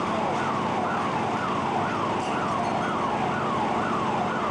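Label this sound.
siren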